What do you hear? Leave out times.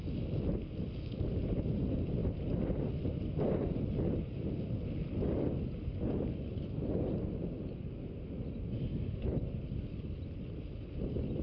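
Wind buffeting the microphone of a camera on a moving bicycle: a steady low rumble that keeps swelling and easing.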